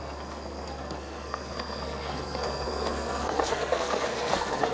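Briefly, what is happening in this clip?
Scratchbuilt large-scale garden-railway railmotor running along the track, with scattered clicks from its wheels on the rails.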